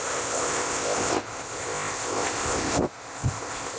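A steady rushing noise that slowly grows louder, with a low hum under it and two short knocks, one about one and a half seconds in and a sharper one about three seconds in.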